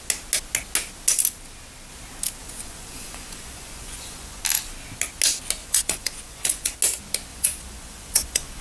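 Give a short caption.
Hobby side cutters snipping plastic model-kit parts off their runner and trimming the gate nubs.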